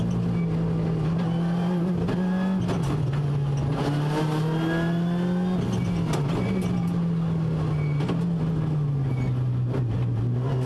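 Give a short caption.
Ford Fiesta R5 rally car's turbocharged 1.6-litre four-cylinder engine heard from inside the cabin at full stage pace, revs climbing and dropping back again and again through quick gear changes.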